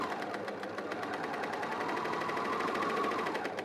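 Bernina overlocker running at speed, sewing a flatlock ladder stitch along a folded hem: a fast, even stitching chatter that starts abruptly, holds steady, then slows and stops just before the end.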